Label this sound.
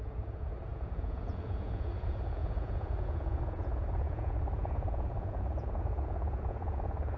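jet engine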